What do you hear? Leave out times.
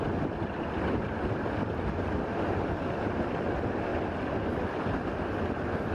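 Electroputere 060-DA (LDE2100) diesel-electric locomotive with its Sulzer engine working hard at the head of the train, heard from an open coach window behind it together with the train rolling along the track.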